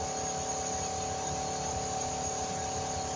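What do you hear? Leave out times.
Car tyre being filled through a lock-on air chuck and inflator hose, with an air compressor running: a constant hum with a hiss of air.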